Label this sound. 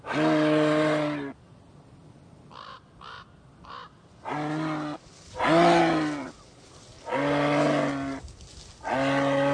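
animal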